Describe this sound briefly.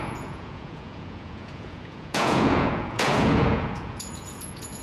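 Gunshots at a shooting range.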